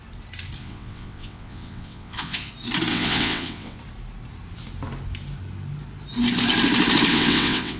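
Single-needle sewing machine stitching in two short runs: a brief one about two and a half seconds in and a longer one of just over a second near the end. A few sharp clicks come before them.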